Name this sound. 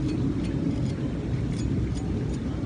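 palette knife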